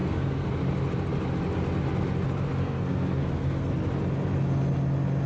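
Small helicopter's engine and rotors heard from inside the cabin in flight: a loud, steady, low drone that does not change.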